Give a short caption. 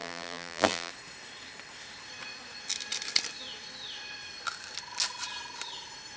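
Forest ambience: birds calling with short falling notes over the steady drone of insects.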